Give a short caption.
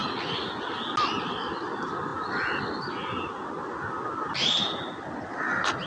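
Birds chirping over a steady background hiss.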